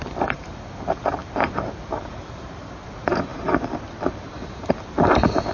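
Small metal clicks and light scrapes from the spool of an Eaton A5000 air slave valve being slid out of its housing by hand. The clicks come in irregular clusters, the loudest about five seconds in.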